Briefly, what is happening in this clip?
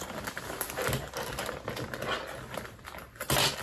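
LEGO bricks clicking and rattling as they are handled and fitted together: a busy string of irregular small plastic clicks, with a couple of louder knocks.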